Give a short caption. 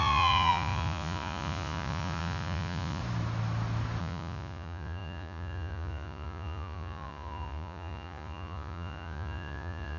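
Fire-rescue vehicle sirens wailing, rising and falling in pitch.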